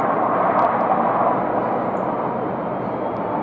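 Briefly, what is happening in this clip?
Delta Boeing 757-200's Pratt & Whitney PW2037 turbofans running as the jet rolls along the runway.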